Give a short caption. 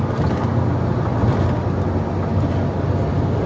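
2012 NABI 416.15 transit bus running under way.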